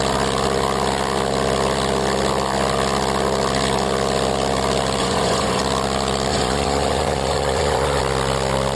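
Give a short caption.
Walter Minor 4-III inverted four-cylinder air-cooled aircraft engine running steadily with its propeller turning.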